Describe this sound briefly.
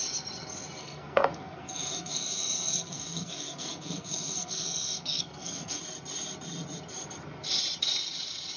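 Wood lathe turning.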